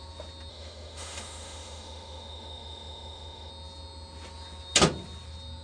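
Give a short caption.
Rebuilt AEM-7 electric locomotive's equipment running with a steady electrical hum made of several fixed tones.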